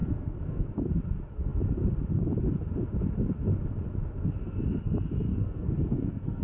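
Low, unsteady rumble of air buffeting the microphone, with a faint thin tone about two thirds of the way through.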